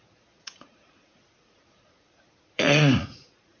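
Mostly quiet room with one faint short click just under a second in, then near the end a single brief voiced sound from a person, a short wordless vocal noise that rises and then falls in pitch.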